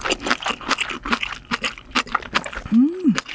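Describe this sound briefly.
Close-miked eating.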